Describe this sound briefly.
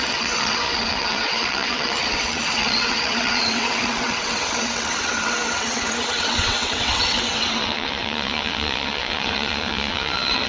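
700 series Shinkansen train running slowly past the platform as it arrives and brakes: a steady rush of wheels on rail, with a few thin whining tones over it.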